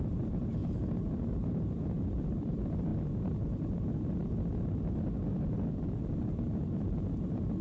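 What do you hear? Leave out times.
Loud, steady rumble of a Ryanair Boeing 737-800's jet engines heard from inside the cabin as the airliner rolls along the runway on departure.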